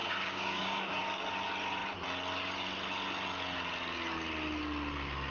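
Mahindra Arjun tractor's diesel engine running flat out under full load, pulling against a second tractor chained behind it in a tug-of-war, its pitch shifting slowly and growing a little louder near the end.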